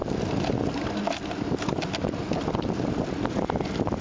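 Soap box derby car rolling downhill on rough concrete: a steady rolling rumble from its wheels, with many small knocks and rattles as it runs over cracks and bumps.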